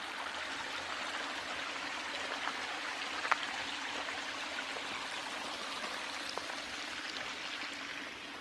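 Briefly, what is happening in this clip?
A small woodland stream running.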